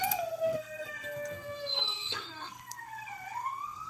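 Recorded howling played back through a phone's small speaker: several long, overlapping howls that glide slowly down in pitch and then back up.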